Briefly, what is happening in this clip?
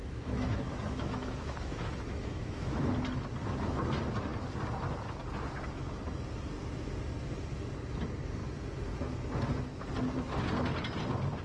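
Takeuchi excavator's engine running under load as its bucket digs and scrapes through riprap rock and mud.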